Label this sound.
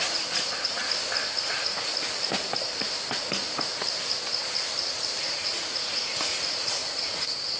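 rooster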